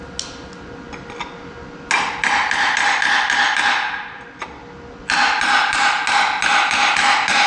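A hammer strikes metal on an Oliver 1600 tractor engine's rear cover to work it loose from its dowel pins. There are two runs of quick blows, about four a second, each one ringing; the second run starts a little past halfway.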